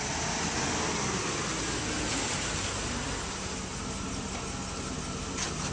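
Chevrolet Avalanche pickup's engine running steadily as the truck pulls in and stops, with a short click near the end.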